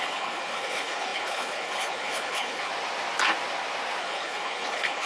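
Steady background hiss with a faint hum, and one short, sharp handling noise a little over halfway through, with a smaller tick near the end, as fabric strips are picked up and laid on the quilt block on the cutting mat.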